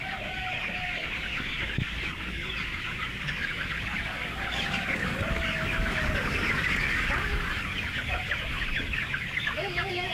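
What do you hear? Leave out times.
A large flock of young chickens, a little over a month old, cheeping and clucking together: a dense chatter of many short high calls, with occasional longer, lower calls standing out from it.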